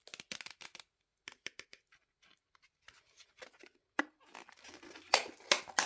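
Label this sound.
plastic wrapper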